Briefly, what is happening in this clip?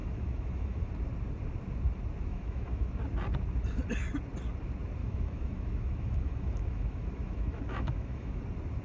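Inside a moving car on a wet road.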